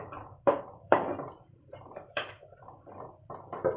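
A spatula scraping and knocking against a pan as cooked leafy greens are stirred: a string of short, uneven strokes, about two a second.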